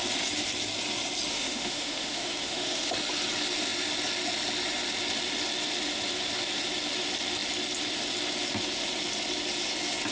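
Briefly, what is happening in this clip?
Sauce sizzling and frying in a wok, with a steady hiss, while a silicone spatula stirs it. Scattered light clicks and knocks from the stirring.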